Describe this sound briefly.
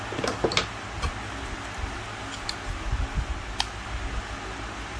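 Scattered small sharp clicks of plastic model-kit parts being worked by hand with nippers, with a couple of soft knocks on the work surface, over a steady low hum.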